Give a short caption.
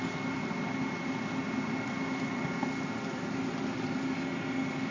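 A steady mechanical hum with a thin high whine.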